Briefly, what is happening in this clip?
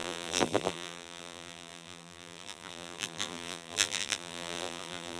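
Victorinox FireAnt mini ferro rod struck with a Swiss Army knife's saw blade: irregular sharp scraping strikes come in short clusters, throwing sparks onto snow-soaked Helix tinder that does not catch.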